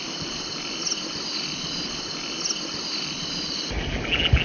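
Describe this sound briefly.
Night chorus of insects in a rain-soaked paddy field, a steady high-pitched trilling.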